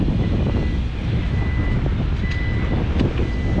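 SANY SY500 excavator's diesel engine running steadily with heavy machinery rumble, wind buffeting the microphone. A thin high tone comes and goes, and a few sharp knocks sound in the second half.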